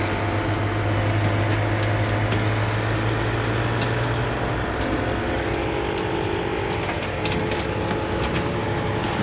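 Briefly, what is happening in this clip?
Engine and road noise heard from inside a moving vehicle's cabin.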